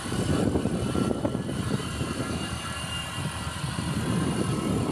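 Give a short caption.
Wind rushing over the microphone of a moving motorbike.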